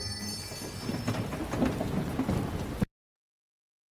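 Rain falling with thunder. It cuts off suddenly about three seconds in.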